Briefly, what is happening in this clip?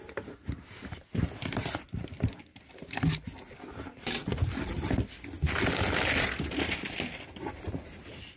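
Crumpled packing paper rustling and crinkling as cardboard boxes are unpacked, with several sharp knocks of the boxes being handled and packing tape being cut and torn.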